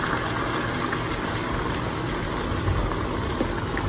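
Water poured from a plastic bowl into a hot wok of curry stir fry, a steady gushing splash into the sauce, adding liquid to loosen it.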